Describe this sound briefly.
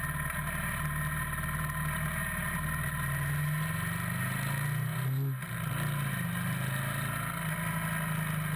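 Motorcycle engine running under way.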